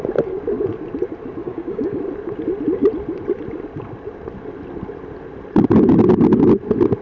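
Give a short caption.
Muffled underwater water noise.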